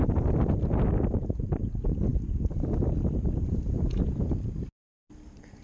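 Heavy wind noise buffeting the microphone, a loud rush with scattered small knocks and rustles. It cuts off suddenly about four and a half seconds in; after a brief silence a much quieter background follows.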